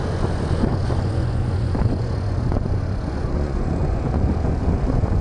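Motorcycle engine running steadily while riding, with a low hum and wind rushing over the microphone.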